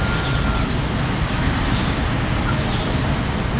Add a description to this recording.
Birds singing, Wind, In the village square, Zoom H2n MS+XY